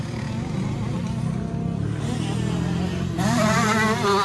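Motocross bike engine running on the track. From about three seconds in it gets louder, revving with a rising, wavering pitch as the throttle is worked.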